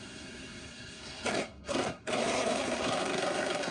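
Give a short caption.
Cordless drill driving screws into pine boards: two short trigger pulls.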